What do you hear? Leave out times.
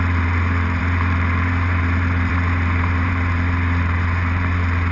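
Light aircraft's piston engine and propeller droning steadily as heard inside the cockpit in cruise flight.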